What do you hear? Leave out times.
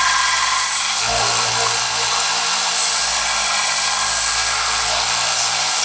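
Benchtop 1-inch belt and disc combination sander running, its abrasive belt grinding down a knife's wooden handle scales. The rasp swells and eases as the wood is pressed to the belt and lifted off, over a steady motor hum.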